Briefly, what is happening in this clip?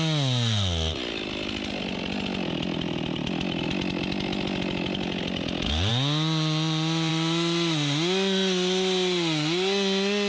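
Stihl MS 362 two-stroke chainsaw with a 45 cm bar cutting branches off a felled conifer: three spells at full throttle, the pitch sagging and bending as the chain bites into the wood.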